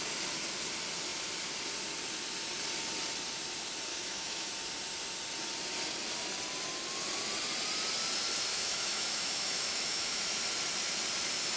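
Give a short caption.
Home-built turbojet engine with a centrifugal compressor and axial-flow turbine, burning kerosene, running loud: a steady rushing roar with a turbine whine.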